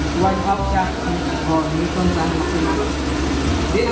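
Speech: a man talking, with a steady low rumble underneath.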